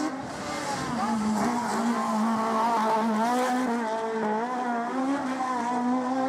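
Peugeot 306 Maxi kit car's naturally aspirated four-cylinder rally engine at high revs. The note rises and falls with throttle and gear changes, and climbs near the end.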